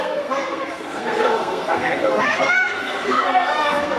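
Several people talking and calling out at once, echoing in a large sports hall, with one rising shout a little past the middle.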